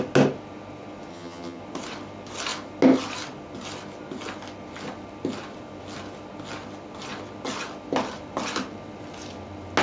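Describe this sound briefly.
A spoon stirring thick cake batter in a plastic jug, knocking against the sides in irregular clinks and taps, a dozen or so in all.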